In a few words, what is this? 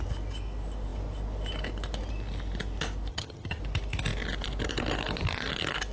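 deburring tool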